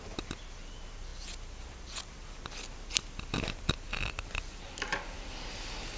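Cotton quilt fabric rustling and sliding as it is turned and smoothed flat on the sewing-machine table, with a few sharp clicks about two and a half to three and a half seconds in.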